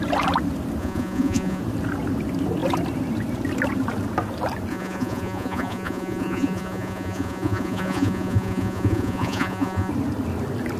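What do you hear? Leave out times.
Small plastic model-kit parts being handled.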